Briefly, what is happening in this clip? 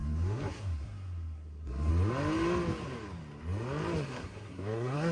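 A side-by-side's engine revving up and falling back in repeated bursts as it crawls over rocks.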